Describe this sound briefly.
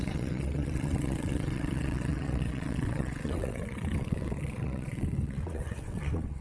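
Motorcycle engine running steadily while riding along a road, with wind rumbling on the microphone.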